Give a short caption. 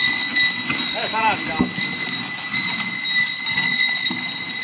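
A pair of oxen hauling logs through the forest.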